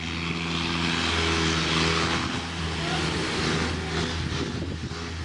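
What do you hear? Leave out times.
An engine running at a steady speed.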